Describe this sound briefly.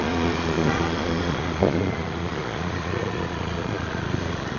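Small motorcycle engine running while riding along a road, with road and wind noise.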